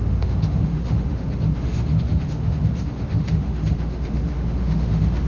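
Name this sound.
scissors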